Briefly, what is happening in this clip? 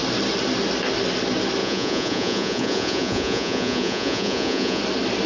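Many fidget spinners whirring together on a hard wooden tabletop, a steady multi-toned hum.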